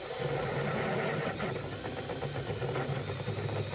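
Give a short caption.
Handheld drill boring a two-flute step drill bit into a plexiglass sheet.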